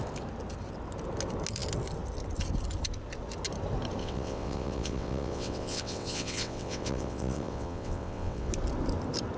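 Small metal pick or blade scraping and clicking against rock in a narrow crack as a buried key is pried out: a run of sharp, irregular metallic ticks and scrapes over a steady low rumble.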